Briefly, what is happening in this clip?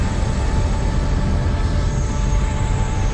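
Helicopter turbine engine and rotor running on the ground, heard from inside the closed cabin: a loud, steady rumble with a thin, high turbine whine over it.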